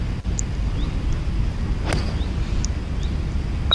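A golf ball struck cleanly with a 7-iron: one sharp click about two seconds in, over faint background hiss.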